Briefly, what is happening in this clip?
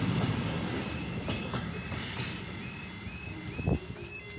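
A freight train's box wagons roll past over the rails with a steady rumble and wheel clatter that fades as the train draws away.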